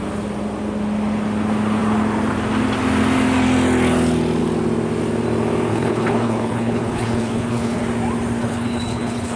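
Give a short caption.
Truck engine running, its note climbing slowly, dipping and climbing again as it revs.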